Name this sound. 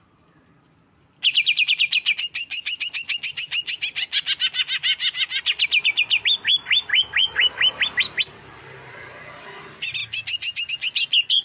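leafbird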